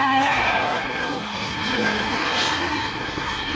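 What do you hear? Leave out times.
Cars drifting on asphalt: engines held at high revs, their pitch rising and falling, over the noise of tyres skidding and squealing.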